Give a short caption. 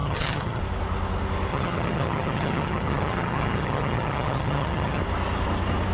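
Tractor-trailer's diesel engine idling steadily.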